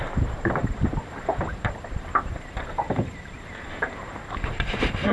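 Handling noise aboard a jon boat: clothing rustling and scattered light knocks and taps as someone moves about, with a louder rustling burst near the end.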